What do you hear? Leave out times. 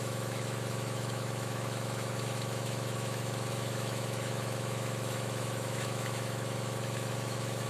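Small engine-driven water pump running at a steady speed, forcing water down the drill pipe of a hand-turned bored well.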